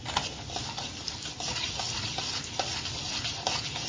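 Hot oil sizzling in a metal kadai with mustard seeds, cumin, dried red chillies and arhar dal frying in it. A steel spatula stirs and scrapes the pan with scattered light clicks.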